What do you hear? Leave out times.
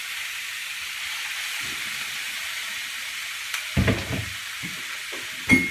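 Pork ribs sizzling in hot oil in a frying pan.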